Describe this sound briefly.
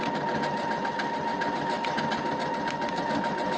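Brother computerized sewing machine sewing a decorative stitch through calico at a steady speed: a fast, even chatter of needle strokes over a steady motor whine. It starts suddenly.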